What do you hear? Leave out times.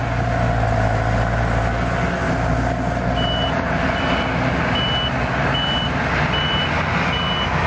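Takeuchi compact track loaders' diesel engines running steadily while grading dirt.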